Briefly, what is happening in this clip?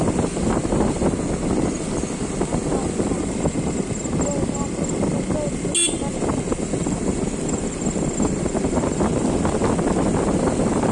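Steady wind and road noise from a vehicle moving along a wet road.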